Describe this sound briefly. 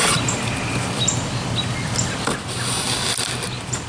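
A cardboard shipping box being opened by hand: packing tape cut and torn, and the flaps scraped and pulled open, in irregular sharp taps, scrapes and short rustling tears.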